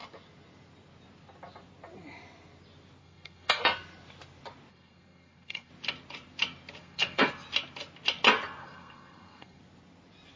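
Steel broaching tools clinking and tapping against an aluminium pulley as they are handled: a couple of knocks about three and a half seconds in, then a quick run of about eight sharp metallic clicks with a light ring.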